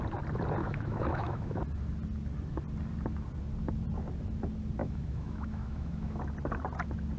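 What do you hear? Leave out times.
Hobie Revolution pedal kayak under way on calm water: a steady low hum of the pedal drive and water along the hull.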